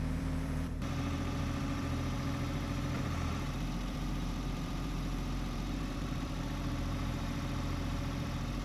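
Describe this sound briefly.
Ford 555 backhoe's diesel engine running steadily while the extended hoe works, its note shifting slightly a couple of times.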